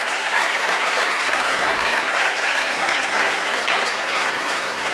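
A room of seated guests applauding steadily.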